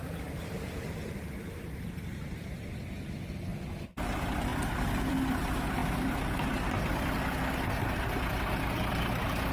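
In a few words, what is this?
truck engine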